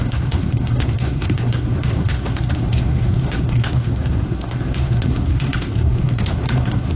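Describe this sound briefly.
Dense, irregular crackling clicks over a low steady hum, like static or surface noise on a poor audio line.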